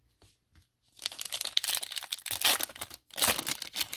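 A foil trading-card pack wrapper being torn open and crinkled by hand, in two crackly stretches starting about a second in.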